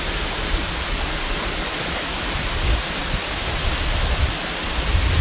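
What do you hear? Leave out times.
Steady rush of a nearby waterfall or mountain stream.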